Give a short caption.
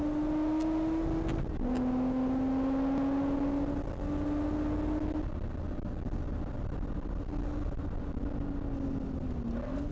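BMW E36's M54B30 straight-six engine at full throttle, heard from inside the cabin, very loud.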